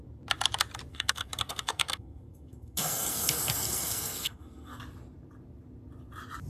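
A quick run of about a dozen sharp clicks, then a bathroom sink tap running for about a second and a half, starting and stopping abruptly.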